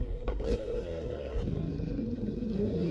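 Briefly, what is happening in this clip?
Off-road motorcycle engine revving up and down as the bike is ridden over rough ground, with a few sharp knocks.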